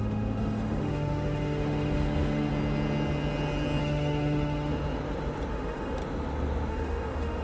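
Car driving, steady road and engine rumble heard from inside the cabin, with a few low sustained tones that shift in pitch now and then.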